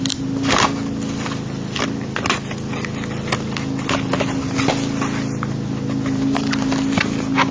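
Plastic DVD case being handled: scattered sharp clicks and crinkles at irregular moments, over a steady low hum.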